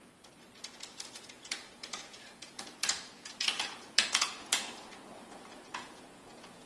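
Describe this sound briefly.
Irregular small sharp clicks and short scrapes of hands unplugging and handling the thin internal cables and connectors of an opened laptop.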